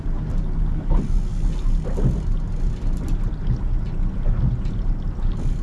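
Fishing boat's engine running steadily while trolling, a low continuous drone.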